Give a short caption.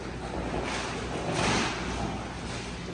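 Shuffling footsteps and the rustle and scrape of a large plastic-wrapped cardboard box being carried and handled.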